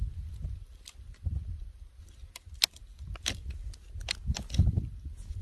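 Handling noise from a rock being turned over in the hand close to the microphone: a low, uneven rumble with a few sharp light clicks scattered through it.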